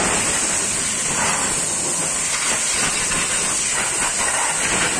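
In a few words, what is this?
air blow gun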